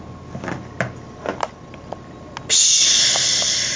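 Plastic cake carrier being opened: a knock at the start and a few light clicks as the lid is handled. About three seconds in comes a steady hiss that fades over about a second and a half.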